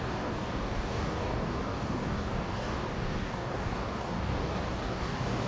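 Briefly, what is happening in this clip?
Boats running on the water: a steady rush of wind and water noise, with faint engine tones coming and going.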